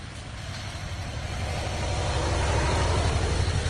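A motor vehicle passing by, its engine rumble swelling to a peak about two and a half seconds in and then fading.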